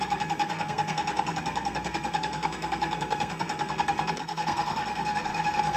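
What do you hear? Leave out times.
WM210V lathe spindle turning at about 150 rpm on power feed, with a steady hum.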